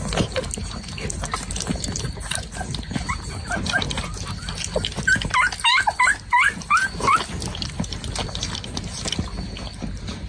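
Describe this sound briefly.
A dog making short, high-pitched whimpering calls in three bouts, with scattered sharp knocks and rustles in between.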